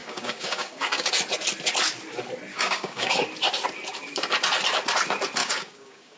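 A dog makes short, irregular clicking and scuffling noises that stop about five and a half seconds in.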